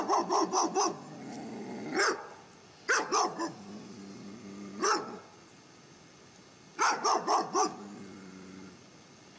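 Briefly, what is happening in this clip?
German Shepherd barking aggressively at a person. The barks come in quick volleys of three to six, with single barks between the volleys.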